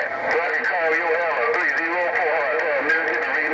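Garbled, unintelligible voice of another station coming over the President HR2510 radio's speaker, thin and tinny over a steady hiss of static.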